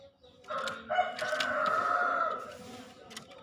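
Green junglefowl rooster crowing once, starting about half a second in: a short first note followed straight away by a longer, drawn-out second note, the whole crow lasting about two seconds.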